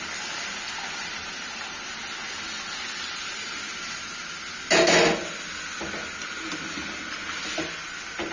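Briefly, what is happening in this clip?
A spoon stirring green-chickpea, chicken and potato curry in a cooking pot, with many small scrapes and clinks against the pot over a steady sizzling hiss.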